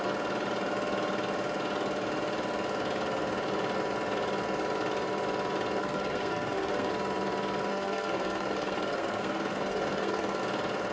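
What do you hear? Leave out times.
8mm film projector running steadily, its motor and film mechanism making an even mechanical whir.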